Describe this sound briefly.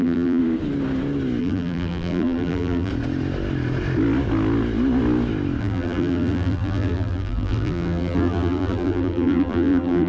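KTM 450 SX-F motocross bike's single-cylinder four-stroke engine revving hard and dropping off over and over as the throttle is opened and shut while riding.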